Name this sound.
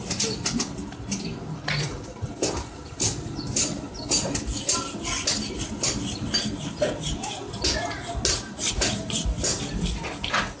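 paintbrush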